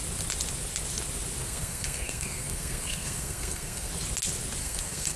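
Wood fire crackling in an outdoor fire pit, with sharp irregular pops, the loudest just before the end. A bird chirps faintly a couple of times.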